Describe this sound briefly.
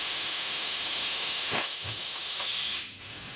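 Pneumatic air ratchet run in bursts on the alternator's fasteners.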